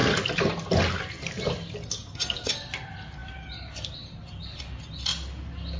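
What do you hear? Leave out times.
Tap water running into a steel basin in a sink as petals in a wicker basket are rinsed, with several sharp knocks of the basket against the basin.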